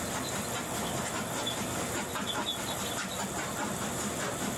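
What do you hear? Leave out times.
Gold ore milling plant running steadily: hammer mill, belt conveyor and shaker table together make a dense, even mechanical clatter with a hiss of water and slurry.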